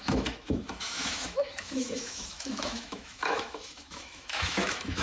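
Handling noise as a KitchenAid blender's plastic motor base is lifted out of its cardboard box and moved: a few dull knocks and rubbing of plastic against cardboard, the loudest knock about three and a half seconds in.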